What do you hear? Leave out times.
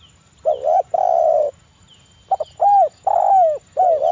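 Spotted dove (tekukur) cooing.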